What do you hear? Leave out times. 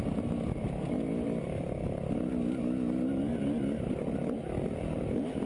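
Dirt bike engine heard close up from the rider's helmet camera. Its pitch rises and falls over and over as the throttle is opened and closed along a rough trail.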